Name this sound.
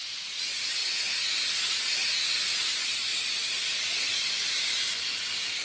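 machine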